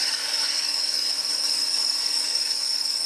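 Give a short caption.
Wood lathe running while a gouge cuts the spinning wooden blank: shavings peel off in a steady hiss over the steady hum of the lathe.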